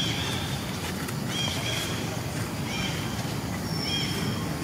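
Short, high-pitched chirping calls from a small animal, repeating about once a second, over a steady low background hum.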